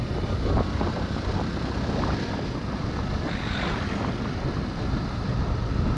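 Wind buffeting the microphone of a helmet-mounted camera on a moving motorcycle, with the Yamaha R15's single-cylinder engine running underneath. It is a steady, heavy rumble, strongest in the low end.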